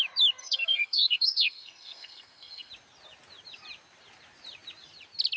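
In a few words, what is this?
songbird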